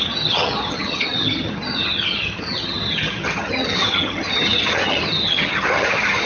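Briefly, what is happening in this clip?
Ducklings peeping.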